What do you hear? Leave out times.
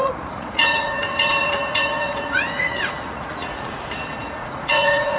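A bell struck several times, each stroke ringing on and slowly fading.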